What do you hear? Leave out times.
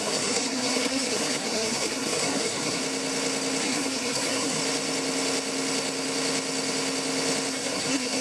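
Blaw-Knox PF-4410 asphalt paver's diesel engine running steadily at idle with a low hum.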